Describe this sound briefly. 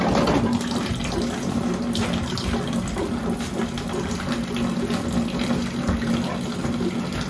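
Liquid running steadily from a tap into a container, over a steady low hum.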